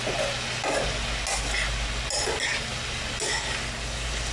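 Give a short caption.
Sliced bitter gourd stir-frying in a frying pan: a faint steady sizzle, with a spatula scraping and knocking against the pan in short, irregular clicks throughout.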